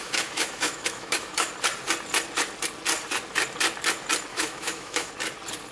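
Hand-twisted salt or pepper mill grinding seasoning over a pot, its mechanism clicking steadily about four times a second as it is turned, stopping near the end.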